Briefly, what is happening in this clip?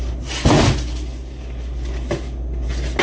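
Cardboard gift and shipping boxes being handled: rustling and scraping of cardboard and packing, with a few sharp knocks.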